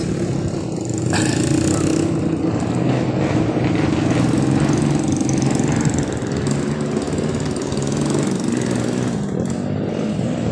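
Dirt bike's engine running steadily at an even pitch, a little louder for a few seconds after about a second and a half.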